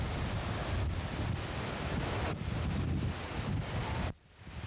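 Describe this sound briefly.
Surf crashing and churning over a rocky shore, heavily mixed with wind buffeting the camcorder microphone as a low rumble.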